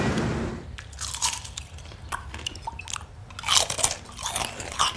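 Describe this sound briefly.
Cereal being chewed loudly with a spoonful at a time, a run of irregular wet crunches that is a deafening racket.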